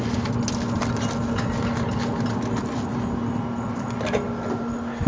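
Steady hum of a running pellet smoker's fan, with crinkling and clicks of aluminium foil as a wrapped pork shoulder is handled on the grate. The hum stops about five seconds in with a short thump as the smoker lid comes down.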